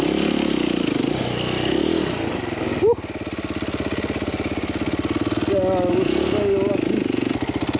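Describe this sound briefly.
Enduro dirt bike engine revving up and down repeatedly as the rider works the throttle over a rough, muddy woodland trail.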